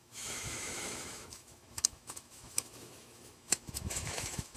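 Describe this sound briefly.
Crinkling and rustling of a plastic candy-bar wrapper being handled and crumpled by hand.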